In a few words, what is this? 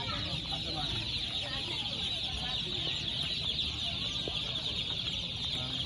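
chicks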